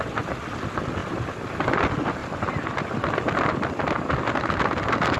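Wind buffeting the microphone: a rough rushing noise full of crackles, growing louder about one and a half seconds in.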